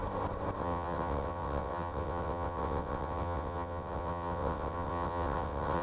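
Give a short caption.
Car driving at a steady pace: continuous engine and road noise.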